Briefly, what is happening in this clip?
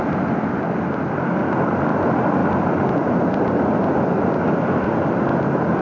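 Hoverspeed SR.N4 hovercraft running, its gas turbines and propellers making a steady, even rushing noise.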